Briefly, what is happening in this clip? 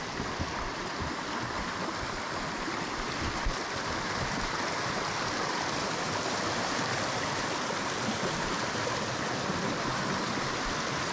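Small creek running over rocks.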